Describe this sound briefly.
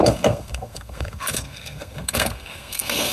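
Metal handling sounds as a corroded metal shielding plate is worked loose and lifted off the amplifier's circuit board: a string of separate sharp clicks and clinks.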